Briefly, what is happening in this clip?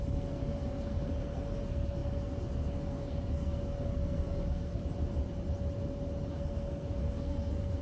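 Low, steady drone of a small general cargo ship's engine as the ship passes.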